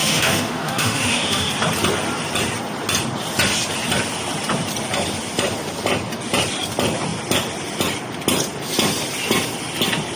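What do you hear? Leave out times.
Automatic facial tissue box packing machine running.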